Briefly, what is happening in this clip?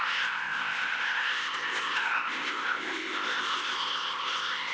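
Two BMW E36 drift cars' engines revving up, rising in pitch.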